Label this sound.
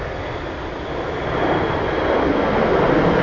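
jet airliner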